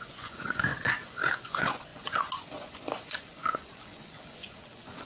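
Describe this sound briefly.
Close-miked crunching as a person bites into and chews a lump of dry chalk.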